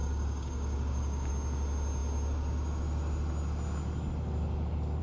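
Steady low drone of a sportfishing boat's engines running underway, heard from the deck, with a faint high steady whine above it.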